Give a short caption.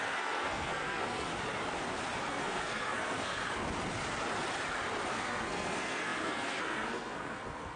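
Intermodal container freight train hauled by an E189 electric locomotive passing through a station at speed.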